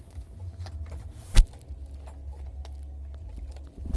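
Handling noise from a phone being moved while it records: a low rumble with scattered small clicks, one sharp knock about one and a half seconds in, and a few more knocks near the end.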